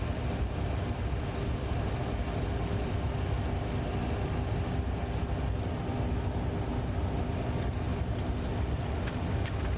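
Steady low rumble of a Boeing 737 Classic full flight simulator's reproduced jet engine and taxi sound, the engines at idle thrust while the aircraft taxis. A few faint clicks come about seven and a half to nine and a half seconds in.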